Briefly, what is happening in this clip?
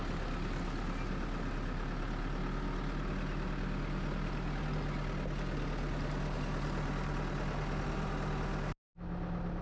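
Backhoe loader's diesel engine running steadily, heard from the operator's seat.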